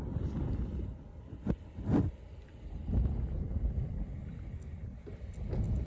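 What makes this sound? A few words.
wind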